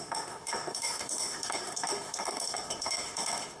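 Metal spatula clinking and scraping against the inside of a glass beaker, a quick irregular run of ticks with a ringing glass tone, as copper(II) oxide powder is stirred into hot sulfuric acid.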